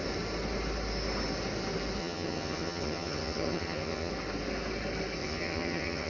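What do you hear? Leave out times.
Steady engine running of a train, a rumble with hiss that slowly fades.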